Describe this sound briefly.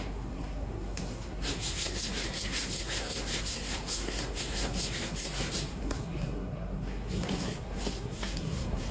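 Stainless steel alkaline water bottle (Eostre PI cup) being handled.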